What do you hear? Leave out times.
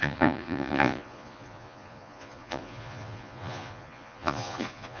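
Wooden rolling pin knocking and rolling on a flat worktop as a stuffed potato paratha is rolled out.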